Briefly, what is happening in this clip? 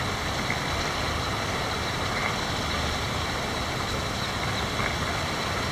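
Steady, even sound of river water running, with no distinct events.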